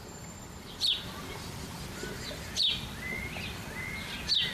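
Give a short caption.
Wild birds calling in woodland.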